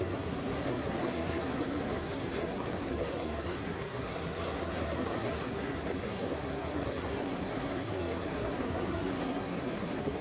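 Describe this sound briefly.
Freight cars of a passing train, covered hoppers, boxcars and tank cars, rolling by: a steady rumble and clatter of steel wheels on rail.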